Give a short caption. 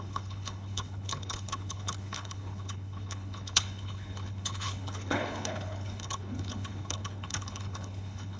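Hand screwdriver driving a small screw into the folding buckle's mounting hole.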